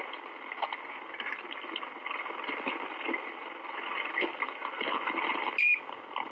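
Dallas Police Department radio channel on an old Dictabelt recording, open with no one talking: steady static hiss with scattered crackles and clicks, thin and telephone-like, and a short high whistle about five and a half seconds in.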